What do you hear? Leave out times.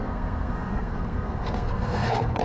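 Steady low rumble of a car's road and engine noise, heard from inside the cabin while it creeps along in highway traffic.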